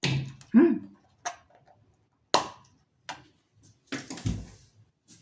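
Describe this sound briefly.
A carton of oat milk being handled and opened at the kitchen worktop.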